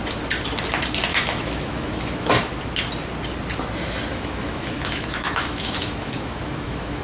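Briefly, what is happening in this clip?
Boiled crawfish shells crackling and snapping as they are peeled apart by hand, with wet squishing of the sauce-coated meat. Irregular sharp clicks come in clusters.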